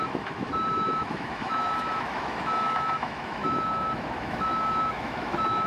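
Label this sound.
reversing alarm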